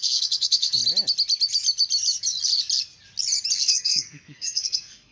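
A flock of peach-faced lovebirds chattering: rapid, high-pitched chirping, unbroken for about three and a half seconds and then in shorter bursts with pauses.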